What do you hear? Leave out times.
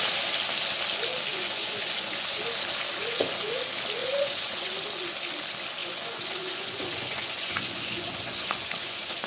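Pieces of katla fish frying in hot oil in a kadai: a steady sizzle that slowly grows quieter.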